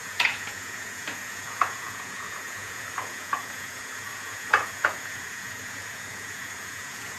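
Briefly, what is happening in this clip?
Sparse light clicks and taps of a utensil and small bowl, with the rustle of the dry yufka sheets, as the egg-and-milk mixture is spread and the pastry is folded on a wooden board, over a steady faint hiss.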